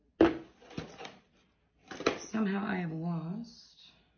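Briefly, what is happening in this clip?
A woman's low, half-spoken voice in short stretches, with small knocks and clinks of containers and a spoon being handled while pickling lime is measured out.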